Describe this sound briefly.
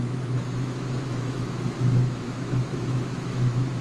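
Ship's engine-room supply ventilation and machinery running, a loud steady low hum that wavers slightly throughout.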